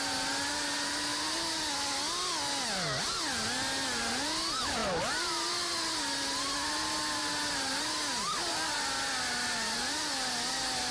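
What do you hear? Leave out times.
GEPRC CineLog35 FPV cinewhoop's motors and propellers, a loud buzzing whine whose pitch rises and falls constantly with the throttle.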